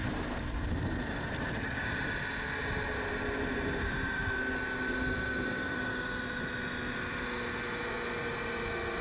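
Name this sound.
electric motorcycle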